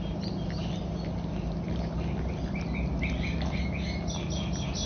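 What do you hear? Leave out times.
Cats chewing food out of a stainless steel bowl, with scattered small clicks. Birds twitter in the background.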